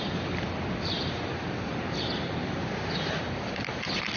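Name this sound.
bird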